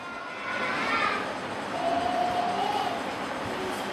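Steady background noise in a pause between speech, with faint, distant voices.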